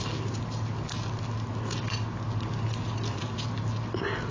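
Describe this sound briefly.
Shell of a large red prawn crackling and clicking as it is peeled apart by plastic-gloved hands, in scattered sharp clicks over a steady low hum.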